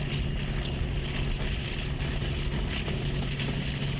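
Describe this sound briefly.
Class 42 Warship diesel-hydraulic D821's Maybach engines running under load with a steady drone, over wind and wheel noise, heard from an open carriage window of the train it is hauling.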